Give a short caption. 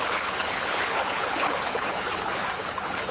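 River water lapping and splashing in a steady, uneven rush, with a few small sharp splashes.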